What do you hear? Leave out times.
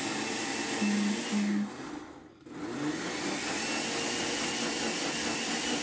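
Oster countertop blender mixing a thick cheesecake batter of eggs, yogurt, cream cheese, sugar and flour.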